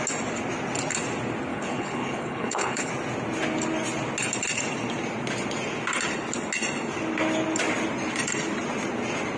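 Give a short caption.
Adjustable steel wrench clinking against the nut of a dyna bolt (sleeve anchor) as it is tightened into a concrete wall: irregular sharp metallic clicks, sometimes two or three close together.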